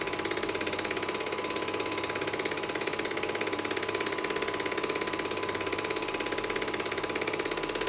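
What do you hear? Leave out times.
Cine film projector running: the steady mechanical whir and chatter of the film-advance mechanism, over a constant hiss and a thin steady tone.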